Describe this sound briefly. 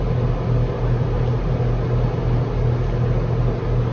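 Steady machine hum with an even low pulsing underneath, from the paint-booth equipment.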